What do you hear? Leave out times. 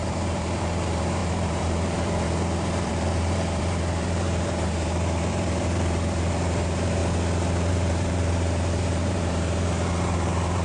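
Piper PA-28 light aircraft's piston engine and propeller droning steadily, heard from inside the cabin in flight.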